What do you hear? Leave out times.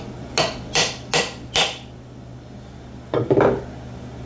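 Small hammer tapping a wooden wedge into the kerf of an axe handle hung in a Plumb rafting axe head.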